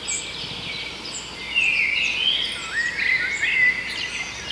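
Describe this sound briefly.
Several songbirds singing over one another in a dense chorus of varied chirps, whistles and sweeping phrases.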